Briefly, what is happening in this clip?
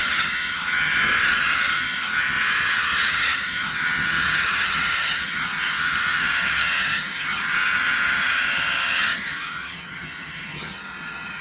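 Cheap electric dog-grooming trimmer buzzing as it is run over the back of the head, cutting hair.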